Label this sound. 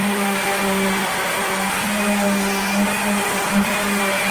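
palm sander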